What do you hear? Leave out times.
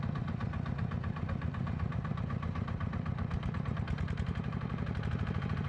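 Kubota RT120 power tiller's single-cylinder diesel engine chugging steadily under load as it pulls a loaded trailer.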